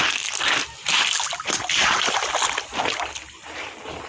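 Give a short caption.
Wet mud and sand scraping and sloshing under children sliding down a rain-soaked slope.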